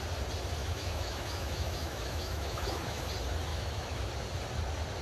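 Shallow mountain stream running over rocks, a steady rushing hiss with a low rumble underneath.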